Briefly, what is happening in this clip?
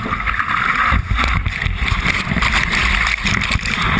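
Lake water washing and splashing around a surfboard, with wind buffeting a microphone on the board.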